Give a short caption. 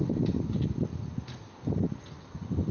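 Linde R14 electric reach truck working, its drive and hydraulic lift running in swells as the forks go under a steel stillage and raise it, with several sharp metal knocks as the forks strike the box.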